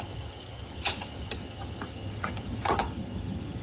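A handful of sharp metallic clicks from hands working at the breech of a CVA Wolf .50-calibre muzzleloader, where a spent primer has been stubborn; the loudest click comes about a second in and another strong one near the three-second mark. Crickets chirp steadily throughout, a high drone with a short chirp about three times a second.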